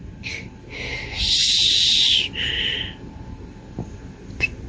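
A breathy hiss lasting about a second, like a person blowing out, followed by a shorter, fainter breath and a few faint taps near the end.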